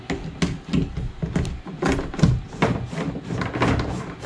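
Handling noise: a run of irregular light clicks and taps as a transducer cable is pushed through a rubber seal against the plastic kayak deck.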